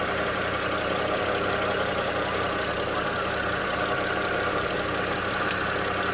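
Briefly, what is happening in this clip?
BMW N54 twin-turbo inline-six in a BMW X6 E71 idling steadily, with no shake or stumble in the sound.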